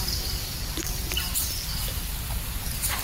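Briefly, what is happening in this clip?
A goat crunching acorns as it chews.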